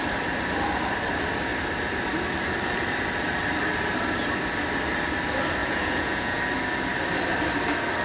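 Steady food-court background noise: a constant hum of ventilation and clatter with an indistinct murmur of many voices.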